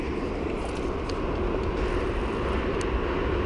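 Steady low rumble of city traffic noise.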